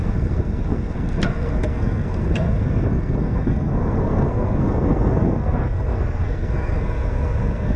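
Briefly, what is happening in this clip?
Wind rushing over the microphone of a bicycle rider moving at speed, a steady low rumbling noise.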